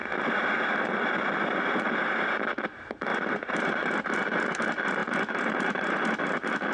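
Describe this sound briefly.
Loud static hissing from a vintage Admiral portable tube TV's speaker.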